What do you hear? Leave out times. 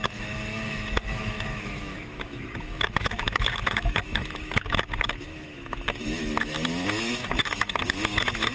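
Motocross dirt bike engine being ridden hard.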